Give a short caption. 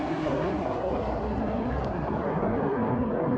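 Boeing 747SP's four jet engines at takeoff power as it lifts off and climbs out: a loud roar that builds to a peak as the jet passes.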